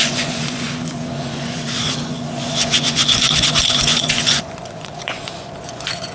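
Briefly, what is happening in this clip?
Wire balloon whisk beating cream cheese and sugar in a glass bowl.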